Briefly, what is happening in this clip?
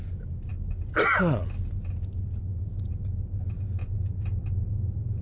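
Steady low rumble of a car driving slowly on a paved road, heard from inside the cabin.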